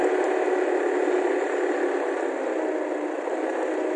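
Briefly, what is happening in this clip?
Motorcycle tricycle riding along, its small engine running steadily under a rattle of the body and road noise.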